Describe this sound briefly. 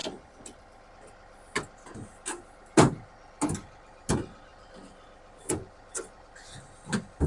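Irregular knocks, clicks and scrapes of hands-on work at a tall metal cabinet, with an aluminium step ladder being set up and climbed.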